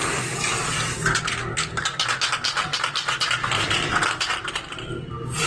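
Aerosol spray-paint can hissing as it sprays, then shaken hard, with a fast rattle of clicks from its mixing ball for about four seconds before it goes quiet.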